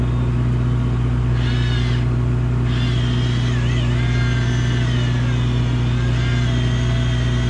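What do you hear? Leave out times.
Shimano Plemio 3000 electric reel whining as its motor winds in line with a hooked hairtail.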